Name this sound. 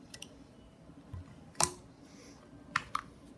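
slime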